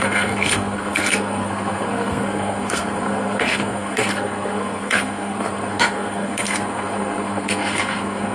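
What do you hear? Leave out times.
Metal fork clicking and scraping on a ceramic plate while gathering instant noodles: about fifteen sharp, irregular clicks over a steady low hum.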